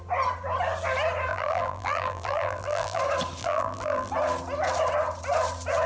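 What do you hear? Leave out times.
A pack of rabbit hounds baying on a rabbit's trail: many voices overlapping in a steady run of quick, excited cries.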